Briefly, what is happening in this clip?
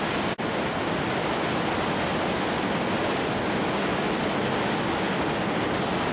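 Whitewater river rapids rushing: a loud, steady noise of fast-flowing water.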